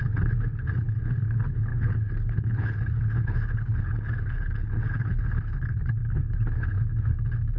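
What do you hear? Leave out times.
Rally car's engine running hard, heard from inside the cabin, with loose gravel ticking against the car.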